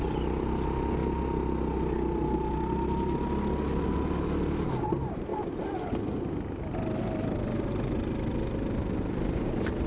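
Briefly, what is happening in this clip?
Go-kart engine running flat out from the driver's seat, its note rising and falling with the kart's speed through the corners.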